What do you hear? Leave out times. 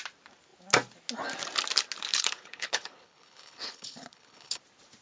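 Crinkly plastic wrapper being handled and crumpled, in several irregular bursts of crackling.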